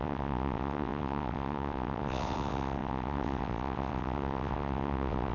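Steady low rumble of road traffic, with a short hiss about two and a half seconds in.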